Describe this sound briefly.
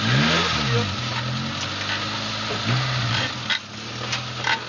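Suzuki SJ off-roader's engine revving up and down in repeated short bursts as the throttle is worked while the vehicle crawls on a steep slope.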